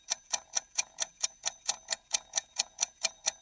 20180403 Kitchen timer
clockwork, clock, kitchen, tension, mechanical, timer, ticks, tic, tac, ticking, tick-tock, time, onesoundperday2018